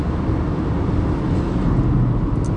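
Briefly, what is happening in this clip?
Car being driven, with steady engine and road noise heard from inside the cabin.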